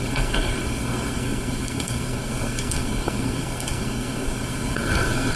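Soft clicks of a computer mouse and keyboard: a few separate clicks, most in quick pairs, with louder clicks near the end, over a faint steady low hum.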